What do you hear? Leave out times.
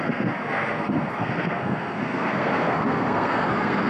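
Jet airliner engines at takeoff power, heard as a steady, broad rumble with gusts of wind buffeting the microphone.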